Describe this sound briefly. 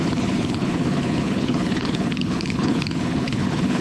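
Mini bike engines running, a steady, loud drone with no clear rises or drops in pitch.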